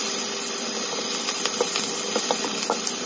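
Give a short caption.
Strips of pork frying in oil in a hot nonstick pan: a steady sizzle with scattered sharp pops and clicks.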